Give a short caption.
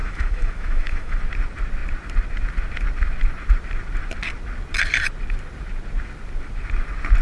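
Handling noise from a GoPro camera strapped to a running dog.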